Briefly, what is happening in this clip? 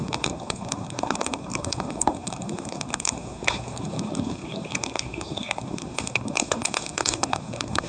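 Log fire crackling in a fireplace: irregular sharp pops and snaps over a steady low rush of burning.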